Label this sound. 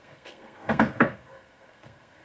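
swivel stool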